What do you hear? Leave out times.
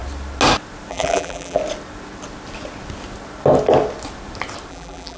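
Silicone spatula scraping whipped cream out of a plastic jug and folding it into a glass bowl of quark cream: soft scrapes and squelches with a few sharp taps of the spatula against the jug and bowl.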